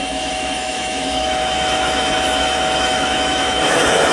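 Mini lathe running with a steady whine while its parting blade cuts into a spinning 1-1/4-inch 1018 steel rod. An oil brush is held against the turning work, and a rougher scraping noise swells about three and a half seconds in.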